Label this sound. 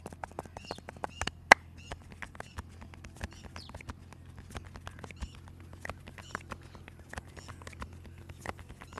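head massage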